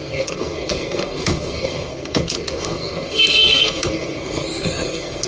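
Screwdriver clicking and scraping on the screws and metal bracket of a laptop-style processor heatsink as it is screwed back down after fresh thermal paste: scattered sharp ticks, with a short scraping rattle about three seconds in.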